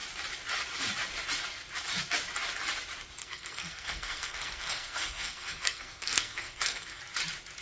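Clear plastic top-cover film on a diamond painting canvas crinkling and rustling as it is pulled back and smoothed flat by hand, in quick, irregular crackles.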